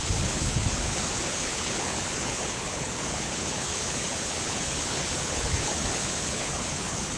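Hurricane wind and rain: a steady, loud rushing hiss, with gusts buffeting the microphone in low thumps near the start and again around five and a half seconds in.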